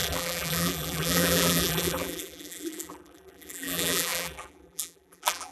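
Gemsy industrial single-needle lockstitch sewing machine stitching a strip of fabric in short bursts, a test run after its shuttle timing has been reset, with the stitches forming properly. Near the end come two sharp snips of scissors cutting the thread.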